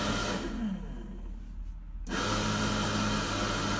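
Small 12-volt high-flow cooling fan blowing steadily. It cuts out about half a second in, its hum falling in pitch as it winds down, then comes back on suddenly with a click a little after two seconds in. A low engine hum runs underneath.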